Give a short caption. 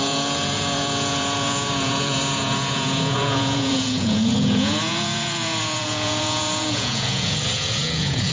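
Demolition derby car engines revving hard, their pitch rising and falling again and again as the cars spin their wheels and shove each other.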